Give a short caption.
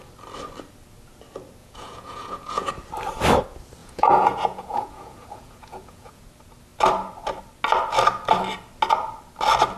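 Hand-held carbide scraper scraping cured super glue squeeze-out off oak, in short scratchy strokes with a slight ringing tone.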